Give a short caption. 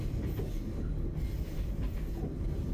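Running noise of a 115-series electric multiple unit motor car, KuMoHa 114-501, heard from inside the car while under way: a steady, loud low rumble of wheels on rail and the running gear.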